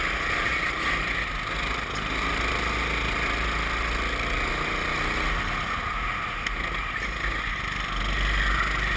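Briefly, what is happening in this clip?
Racing kart engine running hard, heard from the kart's onboard camera with wind rumble on the microphone.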